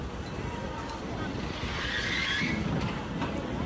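Vehicle and street noise as a car's front end is pinned under a semi-trailer's rear underride guard, with a harsh scraping rasp about two seconds in.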